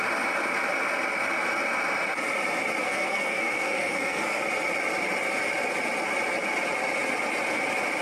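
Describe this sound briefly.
Gas torch burner running steadily with its flame under a steel pan of liquid.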